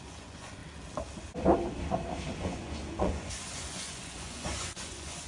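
Spatula stirring and scraping gram flour as it roasts in ghee in a non-stick kadhai, with a cluster of soft scrapes and light knocks in the middle, then a faint high sizzle.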